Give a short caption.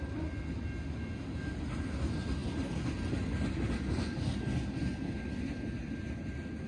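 Freight cars of a CN manifest train rolling past: a steady, loud rumble of steel wheels on rail.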